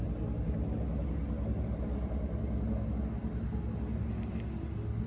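Steady low engine rumble with a constant hum of engine tones.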